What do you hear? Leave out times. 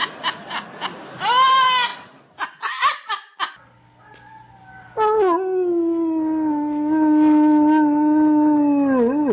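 An Amazon parrot imitating human laughter in quick runs of cackling bursts.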